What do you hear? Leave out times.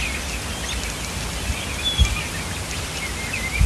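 A chorus of many songbirds singing and calling at once.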